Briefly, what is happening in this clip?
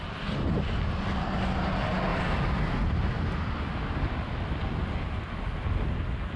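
Wind rumble on the microphone and tyre noise from a bicycle riding a paved path, with a bus passing on the road alongside.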